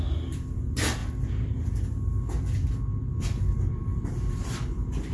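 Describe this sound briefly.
Steady low mechanical hum with a few faint steady tones.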